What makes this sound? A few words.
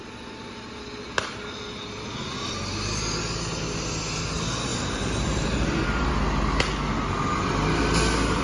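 fire truck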